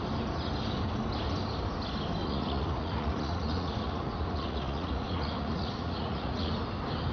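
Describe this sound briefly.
Street ambience with birds chirping busily throughout.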